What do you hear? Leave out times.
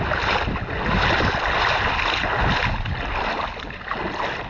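Wind buffeting the microphone in irregular low gusts over small waves lapping at the shore, with a few short clicks.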